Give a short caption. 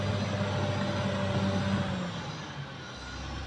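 Caterpillar D6R XL bulldozer's diesel engine running steadily under load.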